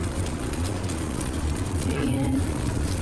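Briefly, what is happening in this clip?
Steady low hum with a faint hiss underneath.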